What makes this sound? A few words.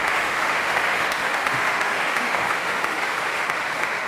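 audience applause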